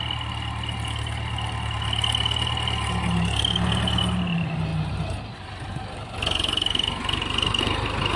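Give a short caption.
New Holland 6610 tractor's diesel engine running steadily under load while pulling a plough through dry soil.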